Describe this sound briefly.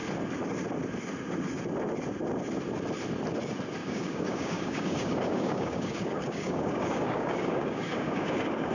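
Steam-hauled train running at speed behind the class 52 locomotive 52 1360-8, heard from a carriage window.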